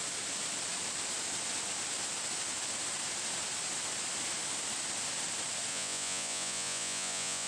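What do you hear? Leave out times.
Tiered waterfall rushing steadily: a dense, even wash of falling water that does not change.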